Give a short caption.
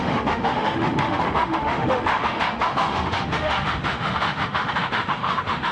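Beyer Peacock 0-4-0 and Haydock Foundry 0-6-0 industrial steam tank locomotives working hard up a steep bank with a goods train: rapid, heavy exhaust beats, the 'thrash' of a loco under full load, over the clatter of the wagons rolling past. The sound stays loud as the train passes and climbs on out of sight.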